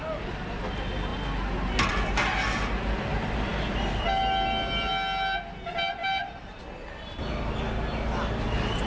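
A vehicle horn honks twice, about four seconds in: a long honk of over a second, then a short one. Around it there is steady bus-station street noise with a low rumble, and a brief hiss about one and a half seconds in.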